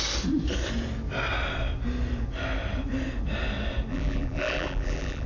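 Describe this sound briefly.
A man crying.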